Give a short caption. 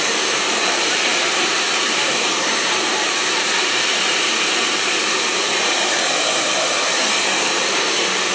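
Handheld hair dryer running steadily at one speed, blowing on short hair during a blow-dry.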